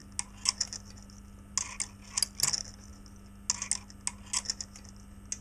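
Homemade Hipp-toggle pendulum clock movement ticking: a short cluster of light metallic clicks as the pendulum's toggle passes over the brass dog on the switch arm, three times, about every two seconds.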